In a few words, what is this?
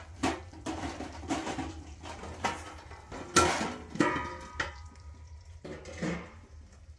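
pots and pans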